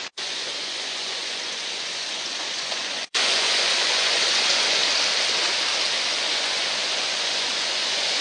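Small waves washing in over a sandy shore, a steady rushing hiss. It cuts out briefly twice and is louder after the second gap, about three seconds in.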